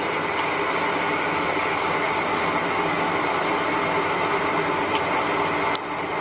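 Small CNC lathe turning a metal workpiece under flood coolant: the spindle running and the tool cutting make a steady machining noise with a faint whine in it. The noise dips briefly near the end.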